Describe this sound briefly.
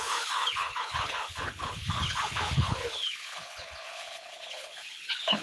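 Chickens clucking, with short falling calls scattered through the whole stretch.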